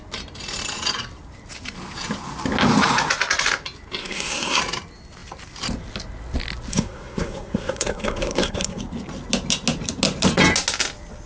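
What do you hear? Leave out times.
Steel hand tools tapping, clinking and knocking against the rusty steel frame, handlebar and wheel parts of a vintage tricycle being taken apart, in quick runs of sharp metallic knocks.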